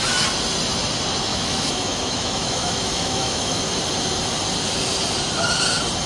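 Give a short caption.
Mazak Quick Turn Nexus 200-II MSY CNC turning centre machining a bar: a steady, loud machine noise.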